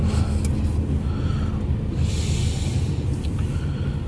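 Intermodal freight train passing: the steady low rumble of container well cars rolling over the rails, heard from inside a car, with a few faint clicks and a short hiss about two seconds in.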